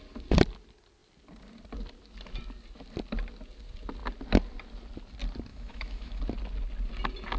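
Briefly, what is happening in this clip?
Motobecane Fantom Cross gravel bike jolting over a rough trail.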